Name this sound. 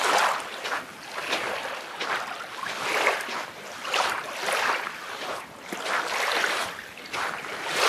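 waves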